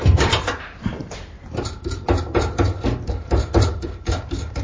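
A small wrench working the nut on a kitchen faucet's threaded mounting rod under a stainless steel sink, loosening it to free the faucet. It makes a quick run of metal clicks and scrapes, several a second, with dull knocks underneath.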